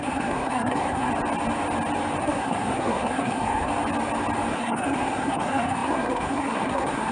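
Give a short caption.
Steady hum and hiss with no distinct events.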